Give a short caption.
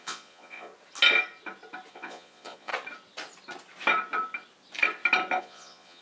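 Steel camshaft of a D115 tractor engine being pushed into the cast-iron block and tried for fit in freshly fitted cam bushings, clinking metal on metal. Irregular sharp clinks that ring briefly.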